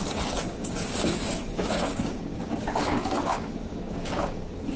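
Hands rummaging through a pile of small plastic cosmetic bottles, tubes and packaging: irregular rustling and light clattering, busiest about three seconds in.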